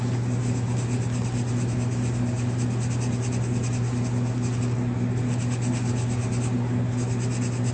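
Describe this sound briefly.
No. 2 graphite pencil rubbing and scratching on paper in quick shading strokes, over a steady low hum.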